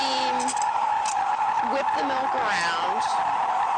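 Espresso machine steam wand steaming milk in a stainless steel pitcher: a steady hiss with a high whine, letting in a little air to foam the milk smooth without large bubbles.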